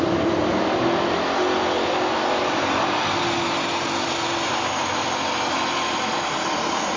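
Super stock diesel pulling tractor running at full power as it drags the weight-transfer sled down the dirt track. A thin high whine joins in near the end.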